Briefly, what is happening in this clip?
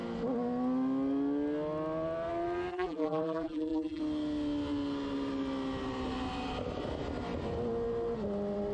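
Sport motorcycle engine heard from on board while riding.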